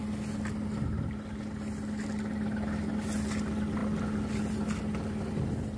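Kato crawler excavator's diesel engine idling at a steady pitch, with brief rustling now and then as someone walks through tall grass.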